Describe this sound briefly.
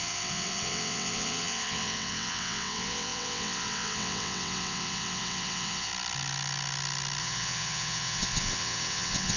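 Homemade pulse motor running, its reed switch buzzing as it snaps open and shut with each passing rotor magnet and the drive coil pulsing in step. The buzz is steady but its pitch jumps up and down in steps as the rotor speed wanders.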